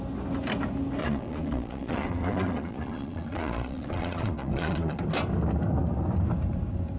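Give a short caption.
JCB tracked excavator's diesel engine running steadily under hydraulic load, while its bucket teeth scrape and knock against dry soil and broken stone on the slope.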